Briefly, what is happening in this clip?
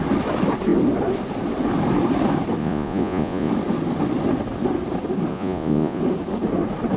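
Wind rushing over the microphone and a snowboard scraping over groomed snow while riding downhill, a steady unbroken noise.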